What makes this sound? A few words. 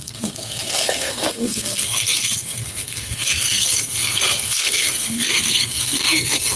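plastic bag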